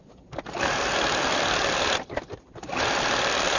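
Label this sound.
sewing machine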